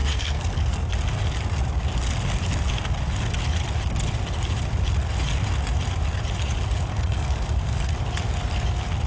Tempelhofer Feld, Berlin, Deutschland - dry leaves in the wind
sound of dry oak leaves in the wind and traffic hum of the nearby motorway, on a bright winter day, Tempelhof, old airport area.
(SD702, AT BP4025)